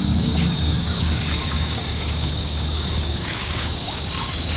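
Outdoor insect ambience: insects chirping in a steady, regular pulse of about three high chirps a second, over a constant high hiss. Two short, faint falling chirps come through, one about a second in and one near the end.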